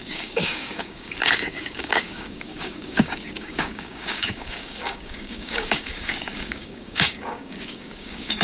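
Rocks being handled and set down around a fire pit: a string of sharp clacks and knocks at irregular intervals, the loudest about one and a half seconds in, with lighter rustling of dry twigs and ash between them.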